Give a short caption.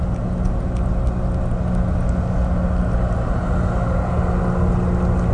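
Steady low mechanical hum and rumble.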